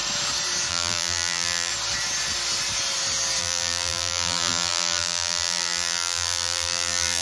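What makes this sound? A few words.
angle grinder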